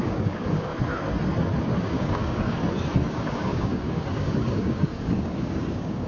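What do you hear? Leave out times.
Steady low rumbling noise of wind buffeting the microphone outdoors, with no clear individual sound events.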